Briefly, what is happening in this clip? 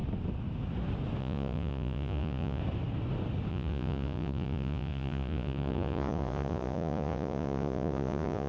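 Loud, steady wind buffeting the microphone, mixed with water rushing past the hull, as a bass boat runs across open water.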